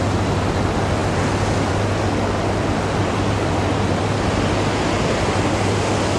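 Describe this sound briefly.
Ocean surf breaking and washing in: a continuous rushing roar of waves that gently swells and eases, with a steady low hum underneath.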